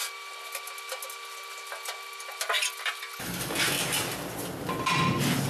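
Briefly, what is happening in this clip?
Workshop handling noises: irregular knocks, thuds and scrapes as a painted steel VW Karmann Ghia floor pan is lowered to the floor and moved about.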